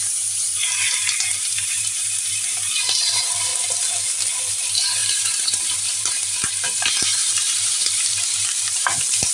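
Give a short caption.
Raw bone-in meat chops frying in butter in a hot nonstick pan: a steady sizzle that starts suddenly as the meat goes in. A few short knocks sound as more chops are laid into the pan.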